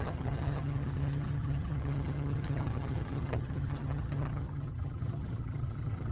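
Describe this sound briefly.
Fishing boat's engine running steadily underway, a low rumble under a steady hiss of wind and water, with a few light knocks.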